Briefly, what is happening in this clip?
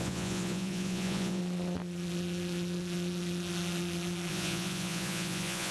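Quadcopter's four Multistar 2212 920kv brushless motors spinning 12-inch carbon-fibre propellers, heard from the on-board camera as a steady buzzing hum.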